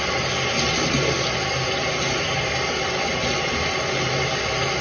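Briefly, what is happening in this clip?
Tap water running steadily into a sink as a wig is wetted under it.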